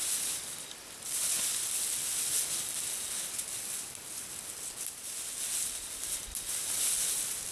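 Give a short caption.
Damp grass-and-twig tinder bundle burning and hissing in swells.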